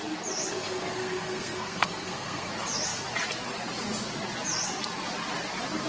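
A bird chirping: three short, high notes about two seconds apart over a steady background hiss, with a faint click about one and a half seconds in.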